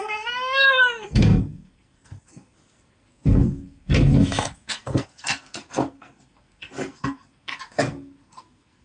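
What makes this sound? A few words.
cat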